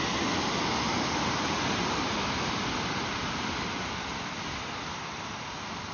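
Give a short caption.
TS-11 Iskra jet trainer's single turbojet engine running on a ground engine test.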